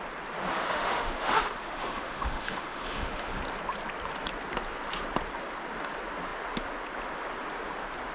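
River water flowing steadily, swelling louder about a half to one and a half seconds in, with a few faint sharp clicks scattered through.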